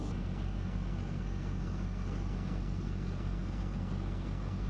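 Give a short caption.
Belt-driven wheat thresher running steadily: a continuous mechanical drone with a thin steady whine.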